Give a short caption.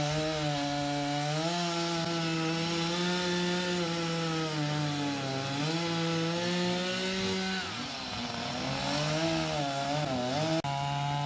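Two-stroke chainsaw running at high revs while cutting through a large log. Its pitch dips and recovers several times as the chain loads up in the wood.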